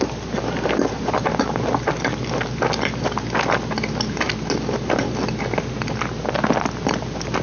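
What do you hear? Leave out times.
Close-up biting and chewing of a chocolate-coated French cruller filled with soft chocolate whipped cream: small crunches and crackles of the coating mixed with wet chewing, in irregular bites.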